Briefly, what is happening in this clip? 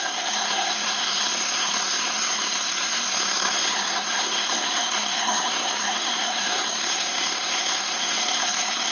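Xiaomi portable electric air compressor running steadily as it pumps up a bicycle tyre, a continuous motor-and-pump hum with the pressure rising toward its preset cut-off.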